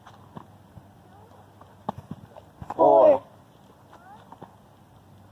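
Two people doing burpees on the ground: scattered light taps and scuffs of hands and shoes landing, with one loud shouted rep count about halfway through.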